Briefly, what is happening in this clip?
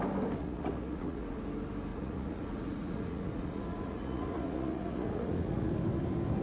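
London Underground Central Line 1992 tube stock train running in along the platform, growing louder as it nears.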